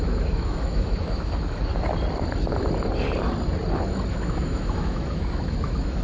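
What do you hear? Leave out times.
Wetland ambience by a creek: two steady high-pitched tones.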